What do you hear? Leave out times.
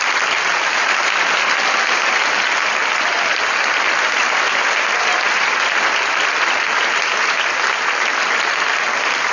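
Large audience applauding: the clapping starts suddenly, holds steady and dense.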